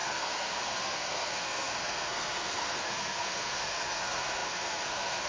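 Steady, unbroken rush of water at a river waterfall.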